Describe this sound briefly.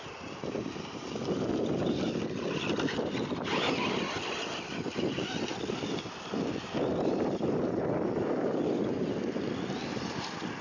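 DF-Models Desert Truck RC model running across a ploughed field, its motor whining up and down in pitch as it speeds up and slows, over a rushing noise that swells and fades.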